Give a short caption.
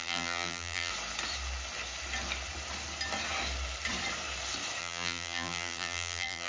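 Chopped tomato, onion and garlic sizzling in hot oil in a stainless steel pot while being sautéed, with a metal spoon or fork stirring and scraping and frequent clicks of the utensil against the pot.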